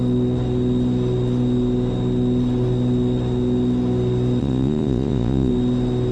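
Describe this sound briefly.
Cabin sound of a Piper Aerostar 700's two piston engines running steadily at climb power just after takeoff.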